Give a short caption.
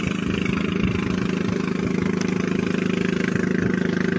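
A small engine running steadily.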